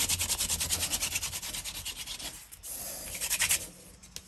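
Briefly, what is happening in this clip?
Hand-drill fire-making: a wooden spindle spun fast back and forth between the palms, its tip grinding into a wooden hearth stick with a rapid scratchy rubbing.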